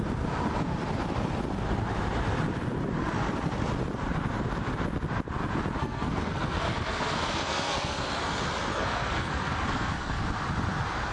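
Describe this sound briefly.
Road traffic at a city intersection: a steady rush of passing cars.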